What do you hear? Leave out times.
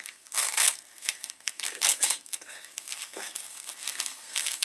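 Hook-and-loop (Velcro) waistband closure on polyester MMA shorts being pulled open and pressed shut, with fabric rustling: several short rips.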